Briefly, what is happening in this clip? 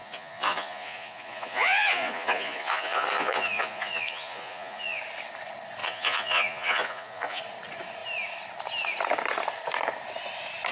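Thin plastic crinkling and clicking as a collapsible water canister and a plastic bag are handled.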